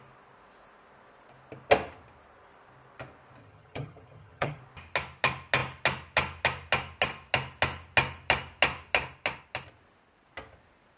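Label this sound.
brush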